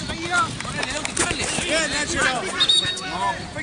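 Several voices of players and spectators calling and shouting over one another on a football pitch, with wind noise on the microphone and a brief high tone about three seconds in.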